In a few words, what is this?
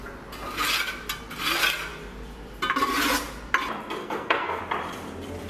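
pots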